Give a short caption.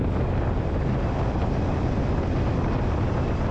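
Heavy wind rushing over the microphone at riding speed on an open two-wheeler, with the vehicle's engine running steadily underneath.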